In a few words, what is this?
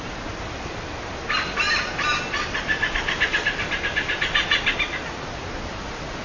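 hornbill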